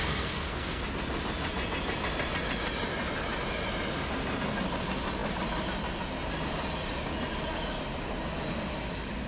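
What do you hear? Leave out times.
Freight cars of a fast CSX freight train, covered hoppers and flatcars, rolling past close by: a steady loud rumble with the clatter of steel wheels on the rails and a couple of brief hissing swishes.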